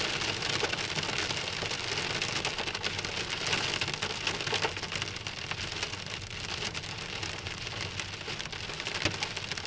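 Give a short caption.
Heavy rain beating on a car's windshield and roof, heard from inside the car, a dense patter of separate hits.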